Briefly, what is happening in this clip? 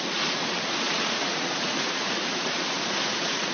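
The Úpa river in flood, its brown water rushing and churning over standing waves in a steady rush of noise.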